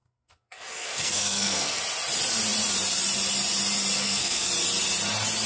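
Electric angle grinder switched on about half a second in, spinning up, then grinding down a metal window grille: a loud, steady whine with a grinding hiss.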